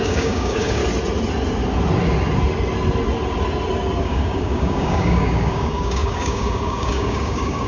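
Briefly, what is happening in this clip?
Metra Electric bilevel electric multiple-unit train arriving at a station platform.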